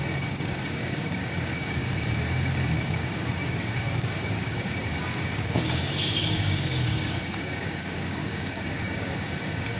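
Paratha frying in oil on a large flat iron griddle: a steady sizzle while it is pressed and turned with a ladle and a metal spatula, with one light knock about five and a half seconds in.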